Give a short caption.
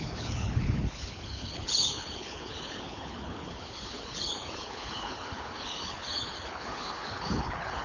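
Street ambience: small birds chirping in short, repeated calls over a low engine hum and traffic rumble.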